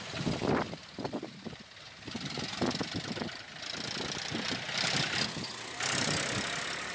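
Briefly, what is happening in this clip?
Mahindra 265 DI tractor's three-cylinder diesel engine running as it pulls a trolley loaded with sacks past and away, with irregular knocks and rattles over a steady engine hum.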